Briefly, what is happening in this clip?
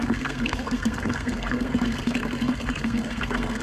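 Spring water running steadily from a roadside fountain spout, a continuous splashing flow.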